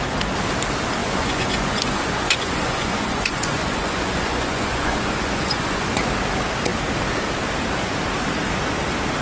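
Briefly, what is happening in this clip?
Ice axes and crampons striking a frozen waterfall.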